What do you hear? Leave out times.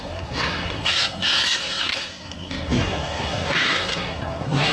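Hand tools clinking and clattering during spark plug and coil work.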